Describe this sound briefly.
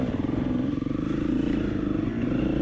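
KTM 350 EXC-F's single-cylinder four-stroke engine running under way, its pitch rising and falling with the throttle.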